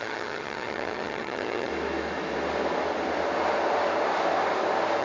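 Pet blow dryer forcing air through its hose nozzle onto a wet dog's coat: a steady rushing blast of air that slowly grows louder.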